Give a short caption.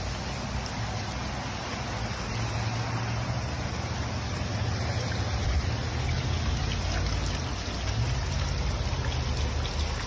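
Steady rain falling on wet gravel and dirt, as an even hiss, with a low rumble underneath.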